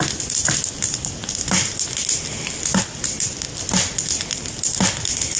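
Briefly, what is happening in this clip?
Wood campfire crackling with irregular sharp pops and knocks, as a burning log is struck with a stick to throw up showers of sparks.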